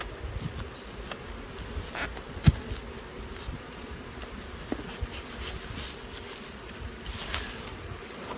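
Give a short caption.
Honey bees buzzing steadily around an open hive.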